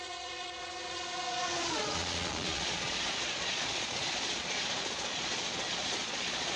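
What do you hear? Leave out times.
Gatimaan Express running through at high speed.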